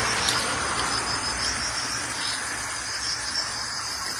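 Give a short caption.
Steady, high chirring of night insects.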